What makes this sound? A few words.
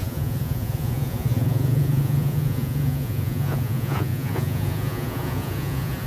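vehicle engine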